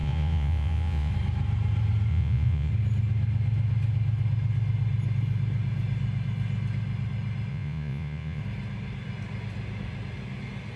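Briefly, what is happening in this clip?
A single section of a 2TE10Ut diesel locomotive passing close by: the deep drone of its two-stroke diesel engine grows louder as it approaches and dips in pitch as it goes past.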